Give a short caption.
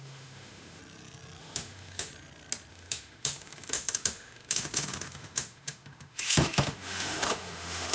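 Two Beyblade Burst spinning tops whirring and clashing in a plastic stadium, with sharp plastic clacks as they strike each other and the stadium.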